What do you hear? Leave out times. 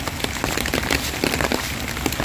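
Heavy rain falling: a steady hiss of rain on the surface, with many sharp, close raindrop hits.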